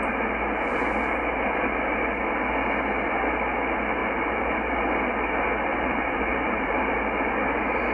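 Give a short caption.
Shortwave band static from a Yaesu FTdx10 receiver in upper sideband as its dial is turned through the 17.1–17.3 MHz utility band: a steady, muffled hiss with no station coming through. A few faint clicks sound over it.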